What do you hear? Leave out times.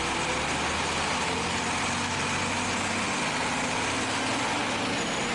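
Mercedes-Benz city bus diesel engine running, its pitch rising and falling repeatedly as it pulls.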